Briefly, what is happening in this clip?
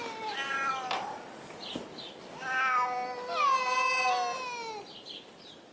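Two domestic cats caterwauling at each other: long, wavering yowls in two bouts.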